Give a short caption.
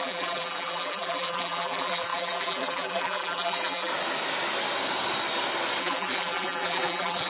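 Metre-gauge Mallet tank steam locomotive No. 403 standing with steam up, venting steam in a loud, steady hiss that starts suddenly.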